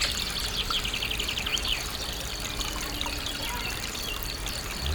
Vinarje, Maribor - chainsaw at work
changed position... now the chainsaw is working, dominating the village's soundscape.